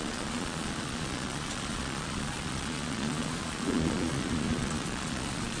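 Steady rain falling during a thunderstorm, with a low roll of thunder about three and a half seconds in that lasts about a second.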